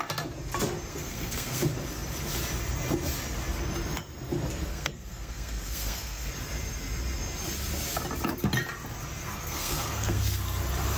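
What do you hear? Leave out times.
Dishes being hand-washed in a stainless steel sink: ceramic mugs, plates and a steel pot clinking and knocking against each other.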